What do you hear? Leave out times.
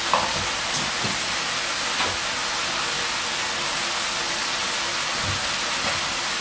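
Steady sizzling hiss of food frying in a pan on the stove. Scattered light clicks and crinkles come from foil being unwrapped off a wedge of cheese and a knife working on a plastic cutting board.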